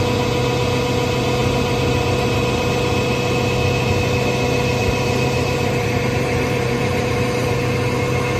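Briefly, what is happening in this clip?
Okuma Genos L3000-E CNC lathe running with its spindle spinning a chuck-held steel workpiece.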